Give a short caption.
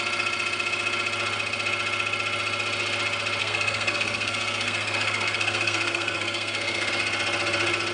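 Small scroll saw running steadily, its blade reciprocating as it cuts through a thick brass bar.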